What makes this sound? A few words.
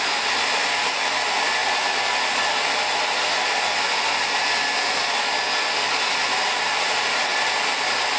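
hair dryer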